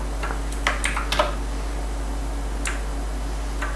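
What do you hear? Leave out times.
Computer keyboard keystrokes: scattered key presses, a quieter stretch with only a few single taps.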